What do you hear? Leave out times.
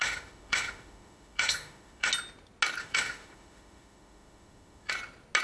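Rapid 9mm pistol fire from a ported Smith & Wesson M&P 9 with a red-dot sight, heard close from the shooter's head camera.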